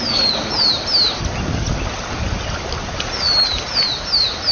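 A bird calling: short whistled notes that each fall in pitch, three in quick succession near the start and four more in the second half, over a steady low rumble.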